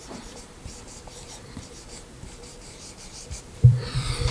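Dry-erase marker writing on a whiteboard: faint, quick strokes as a word is written out. A sudden louder sound breaks in near the end.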